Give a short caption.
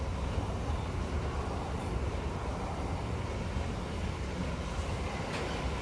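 Container freight train of flat wagons loaded with shipping containers rolling past close by: a steady rumble of wheels on the rails.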